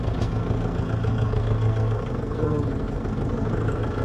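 Kubota MU 5502 tractor's four-cylinder diesel engine running steadily with a low hum, heard from inside its closed AC cabin as the tractor moves off pulling a field leveller.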